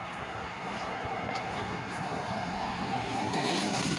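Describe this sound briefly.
A road vehicle passing along the street.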